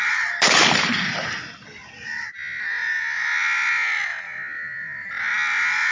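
A single shotgun shot about half a second in, its report dying away over about a second, followed by wavering, high-pitched bird calls.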